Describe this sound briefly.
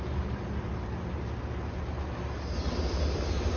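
HO scale model train running on the layout's track: a steady low hum with rolling noise that grows louder.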